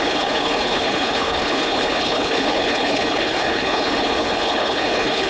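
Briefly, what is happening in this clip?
Harbor Freight mini lathe running at a steady speed, its spindle turning a steel shaft. It gives an even mechanical whine made of several steady tones.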